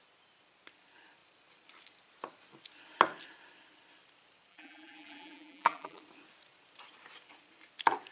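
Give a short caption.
Small metal clicks and taps from a pin-tumbler lock cylinder being worked by hand, as a tool is used to try to get the retaining clip off the back of the plug. The clicks are irregular.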